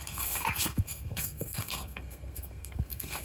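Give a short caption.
Pages of a thick collage journal being turned and handled by hand.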